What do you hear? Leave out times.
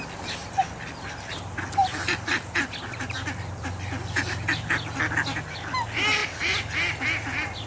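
A crowd of ducks quacking repeatedly, with short calls and clicks from the jostling flock throughout.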